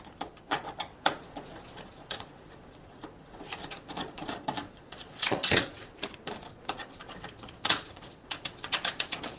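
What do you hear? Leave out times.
Irregular small metal clicks and taps of a screw being backed out of the expansion-slot bracket of a steel desktop PC case.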